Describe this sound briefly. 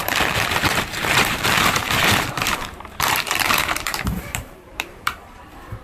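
Plastic snack packet of Kurkure crinkling as it is shaken and tipped, with the crunchy sticks spilling out onto a mat. It comes as two spells of rustling.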